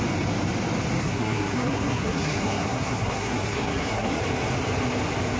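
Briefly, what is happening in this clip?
Steady engine and drivetrain hum inside a double-decker bus's upper deck while it waits in traffic.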